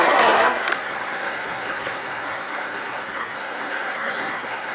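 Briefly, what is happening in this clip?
Ski-Doo MXZ 700 two-stroke snowmobile running at trail speed, its engine and track noise mixed with wind rushing over the microphone and a thin steady whine.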